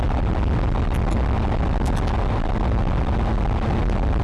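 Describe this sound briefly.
Suzuki Marauder 125's single-cylinder four-stroke engine running through its stock exhaust while the bike cruises at a steady speed. The sound is loud and even, with no change in revs.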